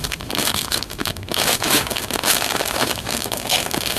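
Thin clear plastic bag crinkling and being torn open by hand in many small, irregular crackles, with one louder crackle near the end.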